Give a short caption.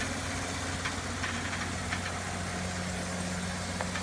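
Diesel engine of a heavy-haul tractor truck running at low speed as it pulls a heavily loaded multi-axle trailer, a steady low drone.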